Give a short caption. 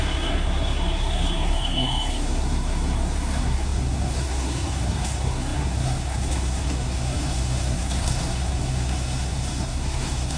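Tractor-powered threshing machine running steadily under load while straw is fed into it. A low, steady tractor-engine drone sits under the rushing noise of the thresher's drum and fans.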